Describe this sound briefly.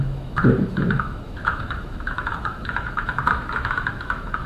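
Typing on a computer keyboard: quick runs of keystrokes broken by short pauses.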